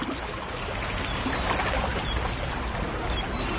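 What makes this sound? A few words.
water ambience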